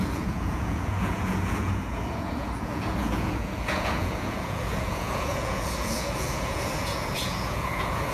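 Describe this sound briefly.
MTR M-Train electric multiple unit running through a tunnel, heard from inside the car: a heavy rumble with scattered clicks from the wheels and track, and a traction motor whine that falls steadily in pitch as the train slows.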